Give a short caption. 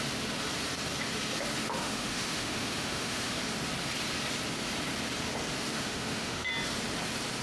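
Onions, tomatoes and ground spices frying in a nonstick pot with a steady sizzle, stirred and scraped with a wooden spoon.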